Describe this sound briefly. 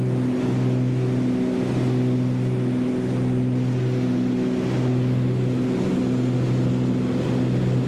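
Loud steady cabin drone of a Beechcraft Baron's two six-cylinder piston engines and propellers in flight.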